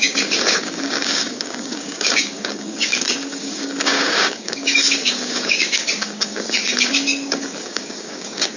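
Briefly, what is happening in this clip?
Gas torch hissing in spells while brazing an oil lamp, with many light metallic clicks and taps from the filler rod and metal parts.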